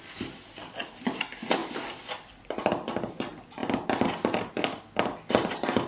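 Cardboard box flaps handled and flexed close to the microphone: scattered taps at first, then a dense run of crackles and creaks from about three seconds in.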